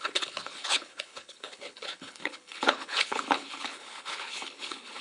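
Small cardboard box being opened by hand and white card inserts slid out of it: irregular rustling and scraping of card and paper, with small clicks.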